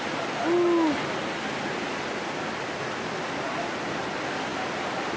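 Waterfall rushing steadily into a rocky plunge pool. About half a second in, a short call briefly stands out above it, rising and then falling in pitch.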